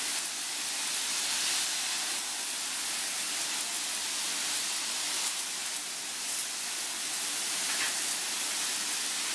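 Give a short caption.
High-pressure water jets spraying inside a railway bogie and wheelset washing machine: a steady hiss of spray, with a faint steady hum underneath.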